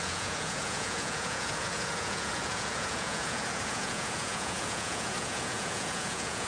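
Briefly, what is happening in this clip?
Combine harvester running steadily, its engine and machinery making a loud, even noise that does not change.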